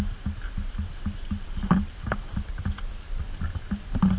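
Spinning reel cranked steadily to retrieve a pencil popper: a regular run of low thumps about four or five a second, with a few sharper clicks.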